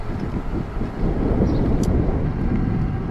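Wind rushing over the microphone, with tyre rumble from a KBO Flip folding e-bike's 20-by-3 fat tyres rolling on asphalt at riding speed.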